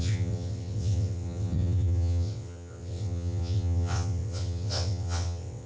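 Crunchy chewing of fresh vegetables: several short, crisp crackles, most of them in the second half, over a steady low hum.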